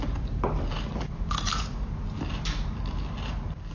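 Mouth-close chewing of a bite of raw cucumber: crisp, irregular wet crunches as the flesh breaks down.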